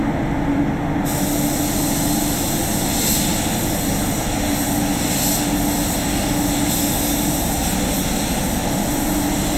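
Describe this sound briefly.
Paint spray booth's air extraction running with a steady hum.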